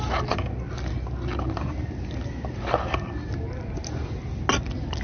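Metal ladle stirring a chunky mung bean and vegetable stew in a metal pot, with a few short scrapes and knocks against the pot, the sharpest about three seconds in and near the end. A low steady rumble underlies it.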